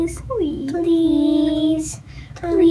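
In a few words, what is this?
child singing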